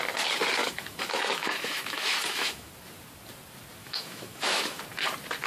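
Paper envelope crinkling and rustling as it is opened and a thick birthday card pulled out: a run of crackles and clicks for about three seconds, then a short pause, then a few more rustles near the end.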